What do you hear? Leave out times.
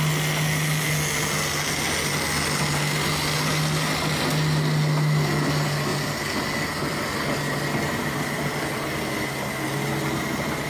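Märklin H0 model trains running on the track: a low motor hum with a thin steady whine over an even running hiss.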